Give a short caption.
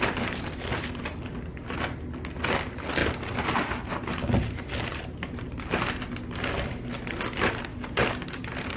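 Plastic zip-top bag crinkling and rustling as handfuls of washed lettuce are packed into it, with irregular crackles throughout.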